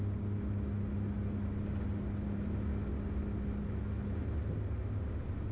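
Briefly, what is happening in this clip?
Dash 8 Q400's Pratt & Whitney Canada PW150A turboprops and six-blade propellers at takeoff power, heard from inside the cabin beside the propeller during the takeoff run and liftoff.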